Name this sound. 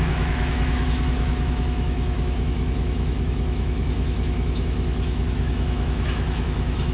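bus engine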